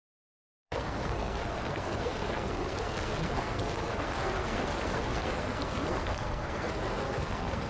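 Silence for about a second, then the steady rush of a fast river running over whitewater rapids starts abruptly.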